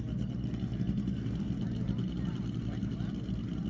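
A steady, low engine drone with a fine regular pulsing, over faint talk from people around.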